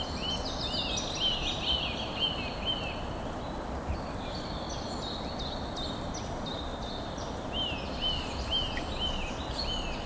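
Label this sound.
birds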